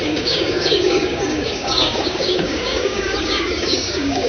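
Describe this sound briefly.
Many domestic pigeons cooing together in a dense, continuous low murmur, with many short high chirps throughout.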